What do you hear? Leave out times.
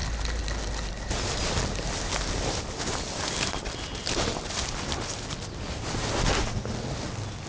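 Footsteps and rustling through dry grass, with clothing rubbing close to a chest-mounted camera.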